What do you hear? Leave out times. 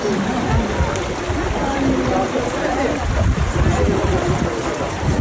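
Voices of people talking nearby, with gusts of wind buffeting the microphone.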